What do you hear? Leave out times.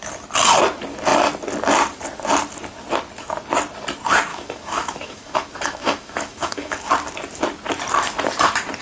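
Crunching bites and chewing of crispy battered fried chicken drumsticks: a steady run of small crackles.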